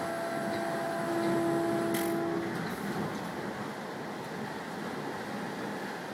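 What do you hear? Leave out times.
Train running on the rails with steady running noise.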